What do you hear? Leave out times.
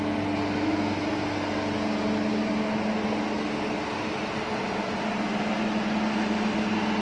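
Mobile boat hoist (marine travel lift) running with a steady mechanical drone as it holds a motor yacht in its slings, its low hum shifting slightly in pitch a couple of times.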